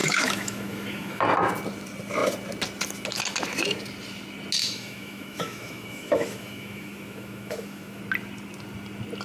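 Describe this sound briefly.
Kitchen work while making tea: cups and glassware clinking and knocking on a counter.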